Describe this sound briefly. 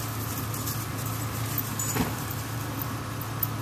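Jeep Cherokee XJ's engine running steadily at low speed as it crawls up rock ledges.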